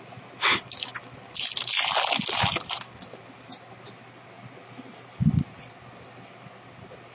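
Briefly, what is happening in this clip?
Hands handling baseball trading cards: soft taps and shuffles as cards are flipped and set down.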